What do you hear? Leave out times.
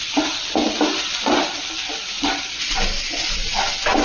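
A spatula stirring and scraping a thick spiced masala of peas, tomato and onion around a granite-coated nonstick frying pan, in irregular strokes over a steady low sizzle as the ground spices fry in the fat.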